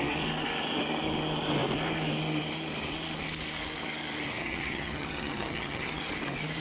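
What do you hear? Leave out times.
DeWalt DCST922B 20V cordless string trimmer running steadily on its high speed setting, its nylon line whipping through grass and weeds.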